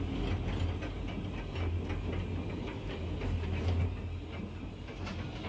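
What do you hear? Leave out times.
Andrew Barclay 0-6-0 saddle tank steam locomotive running along the line, heard from its cab: a steady low rumble and clatter of wheels and motion on the track.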